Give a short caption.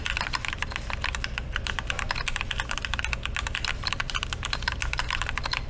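Continuous typing on a stock Keychron Q10, a fully aluminum, gasket-mounted Alice-layout mechanical keyboard with OSA-profile keycaps and tactile switches, taken to be Gateron Browns. The keystrokes come as a dense, fast clatter.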